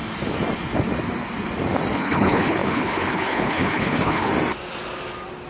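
Loud rushing outdoor noise with scattered knocks for about five seconds. It then drops suddenly, and a vehicle's reversing alarm starts beeping at a steady pitch, about once a second.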